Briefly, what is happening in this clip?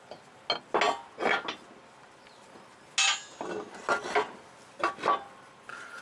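Metal parts clinking and knocking as a wheel spindle and hub are shifted about on the steel plates of a hydraulic shop press: irregular sharp metallic knocks, some ringing briefly.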